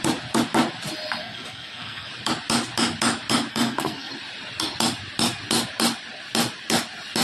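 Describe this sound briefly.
Repeated sharp wooden taps from a rough stick used as a mallet, knocking against a glued wooden frame.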